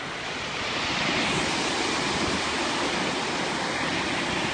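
Ocean surf breaking below a bluff: a steady rushing wash that swells about half a second in.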